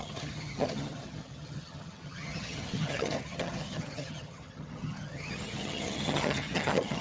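Radio-controlled monster trucks racing on a dirt track, motors running and tyres on loose dirt, with a faint rising whine just past the middle.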